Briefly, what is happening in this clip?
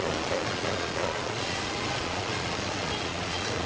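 Automatic fish-processing machine and plastic modular conveyor running: a steady mechanical clatter and rumble with brief high squeals now and then.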